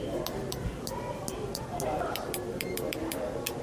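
A faint run of sharp ticking clicks, about three or four a second and unevenly spaced.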